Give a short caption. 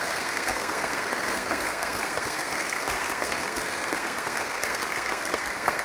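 Large audience applauding.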